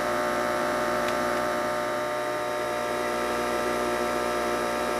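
Steady, faint electric hum of the fireplace's GreenStart ignition air pump, running while it blows air into the firebox to light the wood. There is a single faint tick about a second in.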